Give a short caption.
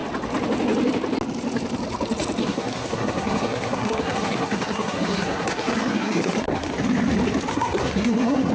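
Bamboo train (norry) riding along the rails: the wooden platform rattling over the track with its small engine running.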